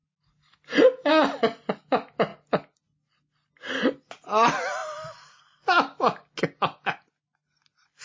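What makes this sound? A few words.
laughter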